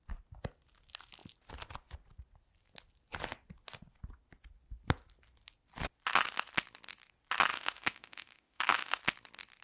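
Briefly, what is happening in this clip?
Hands cracking and crushing dried air-dry clay shaped like macarons and cake slices: the dry outer crust crackles and crunches as it breaks.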